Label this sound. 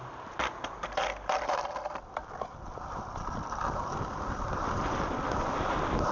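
longboard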